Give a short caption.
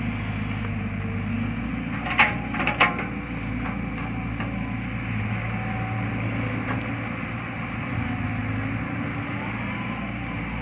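Caterpillar hydraulic excavator's diesel engine running steadily as it digs soil and loads a dump truck.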